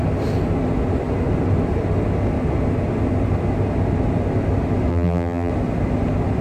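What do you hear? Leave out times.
Steady cabin noise inside a Boeing 747 in descent: the drone of its four turbofan engines and the rush of air past the fuselage, with a low hum.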